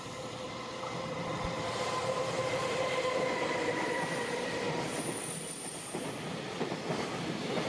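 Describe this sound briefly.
JR Freight EF210 electric locomotive and its long train of container flat wagons passing at speed on a curve.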